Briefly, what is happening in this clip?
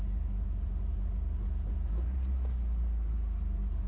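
Turbocharged 22R-E four-cylinder of a 1993 Toyota pickup heard from inside the cab, running on new injectors at 8 psi of boost.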